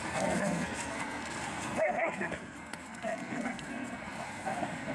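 Hairless dogs playing rough, with a short loud bark about two seconds in.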